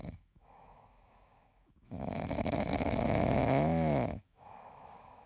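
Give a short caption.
Pomeranian puppy snoring in its sleep.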